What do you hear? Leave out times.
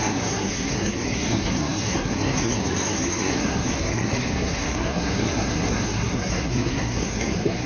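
Intermodal freight train's container well cars rolling past close by: a steady, loud rumble of steel wheels on rail, with clatter over the rail joints.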